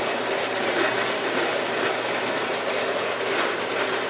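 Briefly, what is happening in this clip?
Harbor Freight 4x6 metal-cutting bandsaw running steadily, its blade sawing down through a piece of metal stock clamped in the vise.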